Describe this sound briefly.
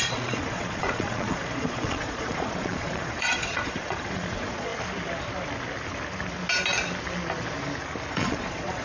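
Oil and sauce sizzling steadily in a frying pan as pieces of salted fish are laid in.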